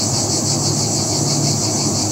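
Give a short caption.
Steady high-pitched background noise with a fast, even pulsing like an insect trill, over a low steady hum.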